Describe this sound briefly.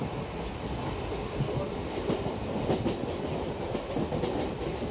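Mumbai suburban electric local train running at speed, heard from inside a coach: a steady loud rumble with the wheels clacking over the rails.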